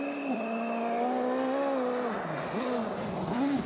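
Ford Fiesta RS WRC rally car's turbocharged four-cylinder engine running at high revs, held steady for about two seconds. Then the revs dip and climb again several times in quick swings as the car slides through a snowy corner.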